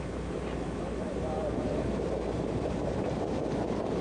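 Crowd voices over a rising rumble as the field of pacers in their sulkies and the mobile starting-gate car come up the stretch toward the start, growing louder as they approach.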